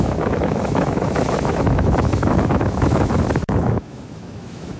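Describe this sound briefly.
Wind buffeting the microphone and water rushing past a moving boat, a steady noisy rush.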